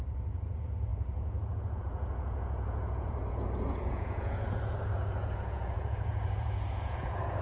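A car driving past on the road, its tyre and engine noise swelling to loudest near the end, over a steady low rumble.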